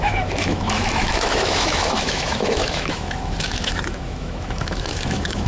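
Hooked largemouth bass thrashing and splashing at the water's surface as it is reeled in and swung into the boat. The splashing is heaviest between about one and four seconds in, then stops suddenly. A few sharp clicks come near the start.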